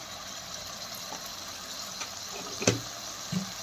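Spice paste sizzling and bubbling steadily in hot oil in a kadai, with a sharp knock about three seconds in and a softer one just after.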